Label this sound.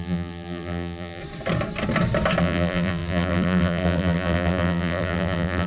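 CV joint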